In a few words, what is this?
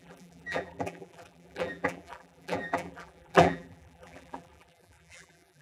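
brake pedal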